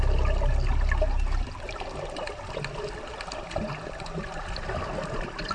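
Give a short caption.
Water sounds.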